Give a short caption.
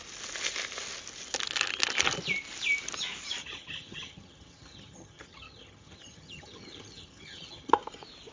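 Crinkling and rustling of a butter block's wrapper being peeled open by plastic-gloved hands, in several irregular bursts.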